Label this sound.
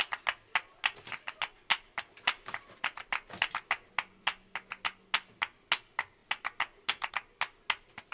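clicks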